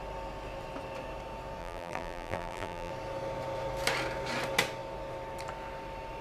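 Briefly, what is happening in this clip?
Plastic clicks, scrapes and knocks as the resin vat is unlatched and lifted out of a resin 3D printer and the build plate handled, over a steady hum and whine that runs throughout.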